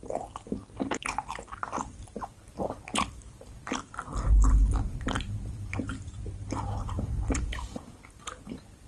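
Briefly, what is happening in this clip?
Close-miked chewing of candy: a run of wet mouth clicks and smacks, with a few crunches.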